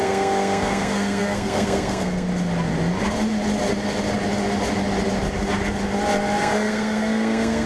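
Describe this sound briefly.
BMW Compact race car's engine heard from inside the stripped cabin, running hard under load. Its pitch climbs slowly.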